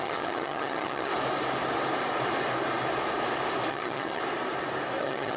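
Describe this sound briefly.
Steady wash of ocean surf.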